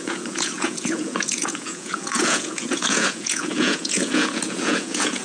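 Close-miked ASMR eating sounds: crisp bites and crunchy chewing, a dense, irregular run of sharp crunches.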